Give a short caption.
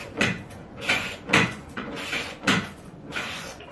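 A universal receiver hitch being lifted and shifted into place under a Jeep Cherokee: irregular clunks, knocks and scrapes of metal being handled.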